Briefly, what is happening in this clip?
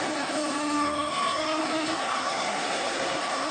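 Diesel engines of Volvo heavy-haul trucks running under load as they manoeuvre a heavy low-loader trailer, a steady engine noise with a whine that slowly rises and falls in pitch.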